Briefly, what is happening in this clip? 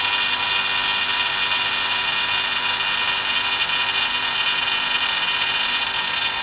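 Electric vacuum pump running steadily, a constant motor whine with hiss, pulling a hard vacuum of about −1 bar on a resin-infusion bag.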